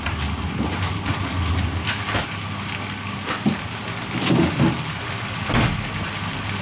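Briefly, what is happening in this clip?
Chicken pieces frying in a pan over a gas burner: a steady light sizzle with fine crackles.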